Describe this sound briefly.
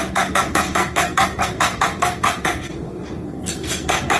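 Fork beating eggs in a well of flour on a marble pastry board.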